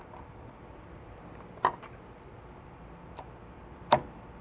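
Small sharp clicks and taps of wire connectors and a screwdriver being handled against the plastic handle housing of a Ryobi miter saw during rewiring: two distinct clicks a little over two seconds apart, with a fainter tick between them, over faint steady background noise.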